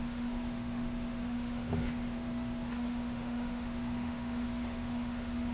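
A steady low hum, one unchanging tone, over faint background hiss, with a faint click about one and a half seconds in.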